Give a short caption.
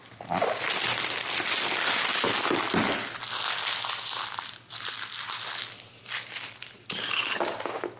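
Paper packaging crinkling and rustling in irregular bursts as a cardboard box is opened by hand and its contents lifted out.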